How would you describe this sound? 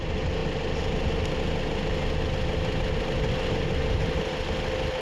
Sound effects > Other mechanisms, engines, machines
clip auto (19)
Description (Car) "Car Idling: whirring fans, moving pistons, steady but faint exhaust hum. Close-range audio captured from multiple perspectives (front, back, sides) to ensure clarity. Recorded with a OnePlus Nord 3 in a residential driveway in Klaukkala. The car recorded was a Toyota Avensis 2010."